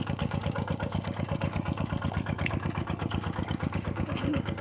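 Small engine of a water pump running steadily with a fast, even beat.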